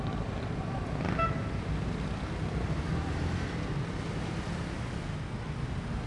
Soundscapes > Urban
Traffic in Calapan city, Philippines. (Take 2) I made this recording from a balcony located in Calapan city (Oriental Mindoro, Philippines), right in front of Xentro Mall, at the end of the afternoon. One can hear quite heavy traffic with lots of vehicles (cars, motorcycles, some trucks and some jeepneys) passing by and onking at times, as well as the voices of some people coming in or going out the mall. From time to time, one can also hear men shouting to invite passengers to come in their jeepney or tricycle, as well as a bus honking (starting at #4:35), calling passengers going to Bulalacao. Recorded in August 2025 with a Zoom H5studio (built-in XY microphones). Fade in/out applied in Audacity.